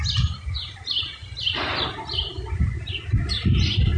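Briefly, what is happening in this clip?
Small birds chirping over and over in short, high notes.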